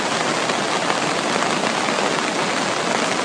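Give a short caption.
Steady rushing noise of a muddy river in full flood, starting abruptly a moment in after a brief silence.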